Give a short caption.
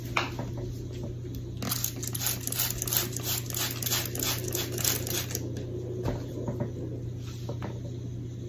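Crinkly material being handled.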